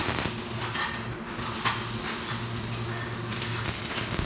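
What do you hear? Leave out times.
CO2 MIG welding on a steel tube seat-bracket frame: the arc crackles and hisses in runs, over a steady low hum.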